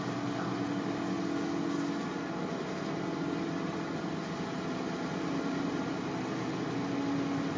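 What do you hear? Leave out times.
Fendt 516 tractor pulling a forage wagon along a dirt field track, its engine running with tyre and wind noise.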